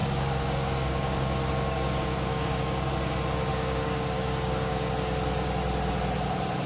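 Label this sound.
van engine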